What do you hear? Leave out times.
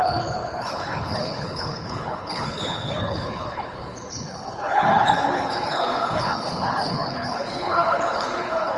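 Basketball game sounds echoing in a large gymnasium: a ball bouncing on the hardwood court, short high sneaker squeaks, and indistinct shouting and chatter from players and spectators.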